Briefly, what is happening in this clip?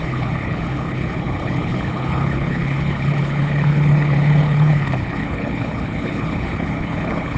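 Four-wheeler (ATV) engine running while riding a dirt trail.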